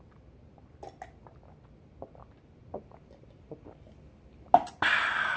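A man gulping milk from a cup, with soft swallowing clicks, then a sharp click and a loud breathy 'ahh' exhale after the last gulp that fades out.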